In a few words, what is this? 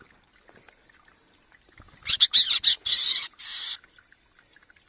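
birds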